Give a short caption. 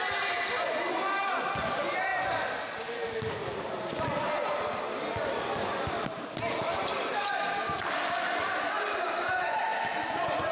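A basketball bouncing on a hard indoor court floor as players dribble and shoot, with repeated sharp thuds throughout, over players' voices calling out.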